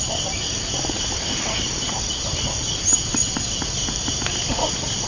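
Steady, high-pitched chorus of insects trilling, with a few short rising chirps over it.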